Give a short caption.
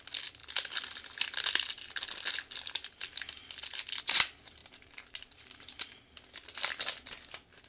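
Hockey card pack wrapper being torn open and crinkled by hand, in crackling bursts.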